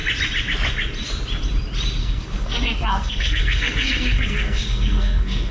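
Wild songbirds singing and chirping, with two runs of rapid trills and a short call that falls in pitch about two and a half seconds in, over a steady low rumble.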